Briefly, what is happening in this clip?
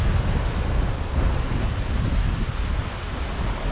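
Wind buffeting the microphone of a bicycle moving along a gravel road, a loud low rumbling rush.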